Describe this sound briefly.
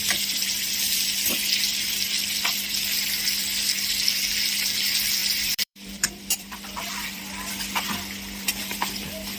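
Chicken pieces sizzling in oil in a steel kadai while a metal spatula stirs them, scraping and clinking against the pan.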